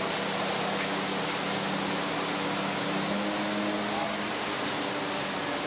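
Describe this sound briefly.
Concrete mixer truck's diesel engine running steadily at raised revs to turn the drum while concrete is discharged down the chute.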